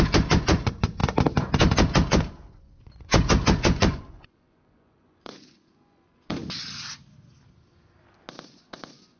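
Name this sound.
machine gun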